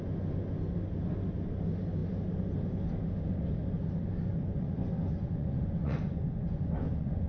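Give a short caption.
Passenger train running along the line, heard from inside the carriage.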